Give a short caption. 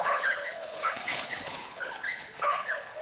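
Hunting dogs baying in full cry while chasing a wild boar: long, overlapping cries at several pitches.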